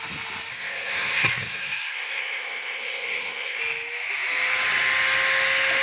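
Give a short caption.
Electric angle grinder whining as its disc cuts into a rusty steel motorcycle exhaust pipe.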